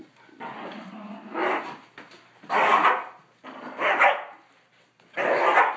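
Dogs barking and growling in play over a toy: about five short, loud barks roughly a second apart, with lower growling between them.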